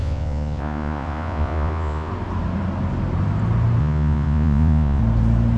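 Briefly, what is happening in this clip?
A low, steady engine drone, like a motor vehicle running.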